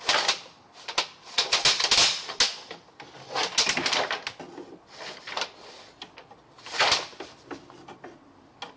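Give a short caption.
Sewer inspection camera push cable and reel being twisted and pushed by hand to steer the camera head.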